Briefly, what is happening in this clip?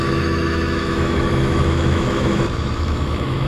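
Homemade paramotor's engine and propeller running steadily in flight.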